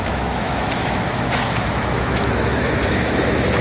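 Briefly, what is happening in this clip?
Steady outdoor rushing noise with a faint low hum, slowly growing louder, and a few light clicks.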